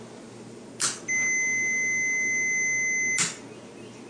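An antique Singer industrial sewing machine lamp switch clicks on about a second in, and a multimeter's continuity beeper then sounds one steady high tone for about two seconds until a second click of the switch cuts it off. The beep shows that the switch contacts close the circuit, so the switch is good.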